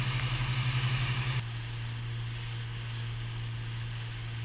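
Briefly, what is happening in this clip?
Motorboat engine running with a steady low hum, under the rush of churning wake water and wind.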